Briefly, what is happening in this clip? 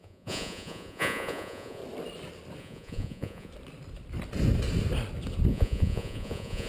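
Footsteps and gear rustling on a gritty concrete floor as the camera wearer moves quickly, picked up by a body-worn camera.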